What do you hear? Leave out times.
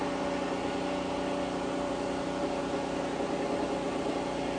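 Portable engine-driven generator running steadily at a constant speed, powering the electrofishing gear.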